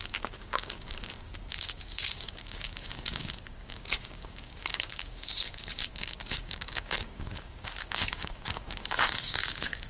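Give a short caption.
Shell of a hard-boiled brown egg being cracked and peeled off by fingers: a run of sharp crackles and small snaps, with bursts of crinkly shell-and-membrane tearing. The sharpest snap comes late on.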